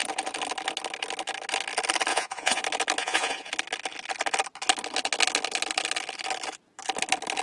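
Screwdriver backing self-tapping screws out of the fan's plastic rear housing: a dense run of rapid clicks, broken by brief pauses about two and a half, four and a half and six and a half seconds in as it moves from screw to screw.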